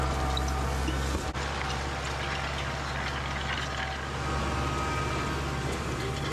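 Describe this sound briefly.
Tractor engine running steadily under load while pulling tillage implements through dry field soil.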